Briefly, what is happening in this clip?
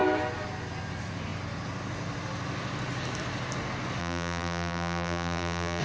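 Metra MP36PH-3S diesel locomotive, with its 16-cylinder EMD 645 engine, pulling a bilevel commuter train out of the station. The engine runs steadily under load.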